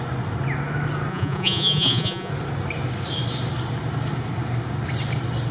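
Birds calling: a few short, high, warbling chirps, the loudest about two seconds in, over a steady low hum.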